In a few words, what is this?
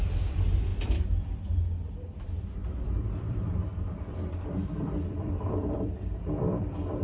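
elevator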